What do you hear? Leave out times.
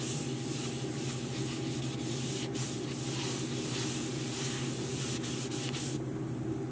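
A rag wiping pre-stain wood conditioner onto a wooden board.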